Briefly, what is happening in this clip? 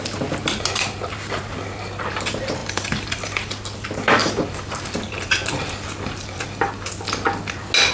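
Metal forks clinking and scraping against plates as two people eat, in scattered short, sharp clicks.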